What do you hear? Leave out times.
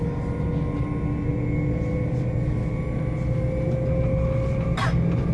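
Inside a moving SOB Traverso, a Stadler FLIRT electric multiple unit: a steady low rumble of the running gear, with electric traction-motor whine climbing slowly in pitch as the train gathers speed.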